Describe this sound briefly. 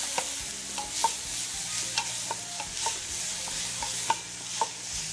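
Food sizzling in a stainless steel pot while it is stirred with a spoon.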